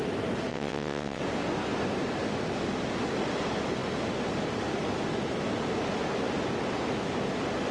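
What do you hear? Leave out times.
Helicopter cabin noise in flight: a steady, unchanging drone of engine and rotors with faint steady whine tones above it.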